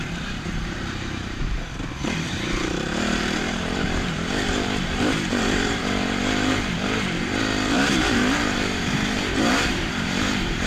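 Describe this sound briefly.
Dirt bike engine running hard, revving up and down repeatedly as the throttle opens and closes.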